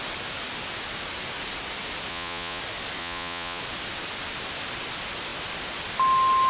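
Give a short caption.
Emergency Alert System attention signal.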